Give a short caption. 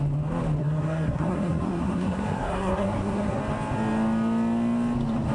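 Rally car engine at high revs, heard from inside the cockpit.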